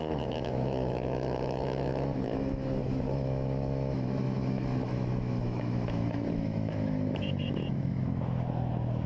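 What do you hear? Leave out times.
Small single-cylinder motorcycle with an aftermarket exhaust pulling away from a stop.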